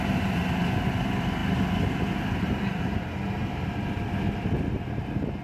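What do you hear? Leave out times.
A small vehicle engine running steadily as it drives along a street, with road noise.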